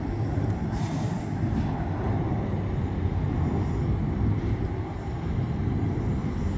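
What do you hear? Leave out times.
Low, steady rumble of a distant jet airliner in flight, with wind on the microphone.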